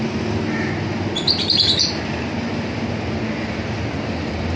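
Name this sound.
lovebird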